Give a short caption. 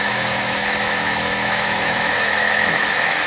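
Evolution cordless reciprocating saw running as it cuts a tree branch overhead.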